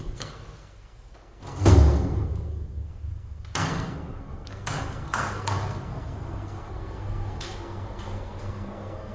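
Freight elevator door shutting with a heavy thud about two seconds in, then a few sharp clicks as a key is turned in the car's keyswitch, over a steady low hum.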